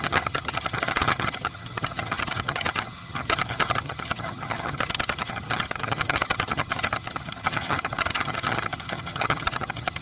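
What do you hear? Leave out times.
Motorboat engine running at speed, a steady low drone under loud rushing wind and water spray.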